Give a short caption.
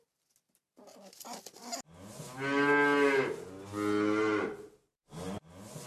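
Cattle mooing.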